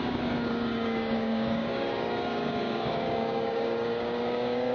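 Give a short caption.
Sport motorcycle's engine heard from on board at track speed, its pitch climbing and falling several times as the rider accelerates and backs off through corners.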